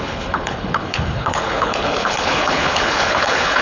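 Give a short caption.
Table tennis ball being hit back and forth.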